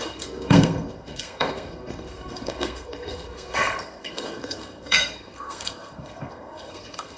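Dishes clattering during a meal eaten by hand: a sharp knock of crockery under a second in, the loudest sound, then scattered lighter clicks and taps of fingers and food against the plates.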